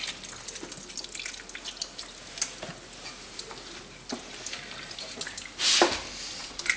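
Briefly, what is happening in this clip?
Beef stock pouring from a carton into a cast-iron Dutch oven, trickling and splashing onto the meat and beans in small irregular drips.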